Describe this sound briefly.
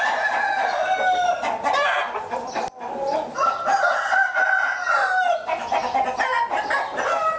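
Bantam roosters crowing again and again.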